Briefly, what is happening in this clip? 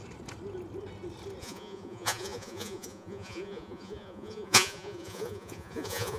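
Kick scooter knocking and clattering on pavement in a few sharp, separate cracks.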